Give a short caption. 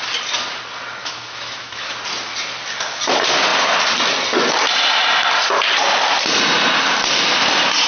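Steel armour clanking and weapons striking armour and shield in an armoured sparring bout.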